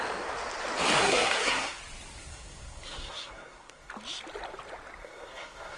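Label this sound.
fish splash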